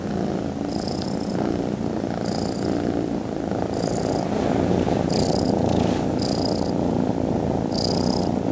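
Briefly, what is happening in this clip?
Kittens purring steadily, close up, a continuous rumbling purr.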